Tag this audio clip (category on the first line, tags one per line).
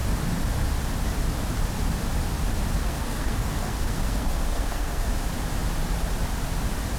Soundscapes > Nature
weather-data
phenological-recording
natural-soundscape